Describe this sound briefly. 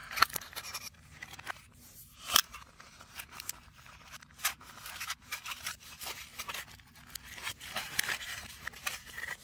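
3D puzzle pieces being handled and fitted together: irregular sharp clicks mixed with short scraping sounds.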